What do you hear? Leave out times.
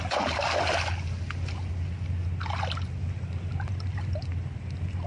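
Shallow muddy water splashing and sloshing as a woven bamboo plunge-basket fish trap is pressed down into it and hands grope about inside.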